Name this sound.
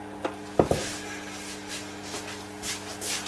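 cable connectors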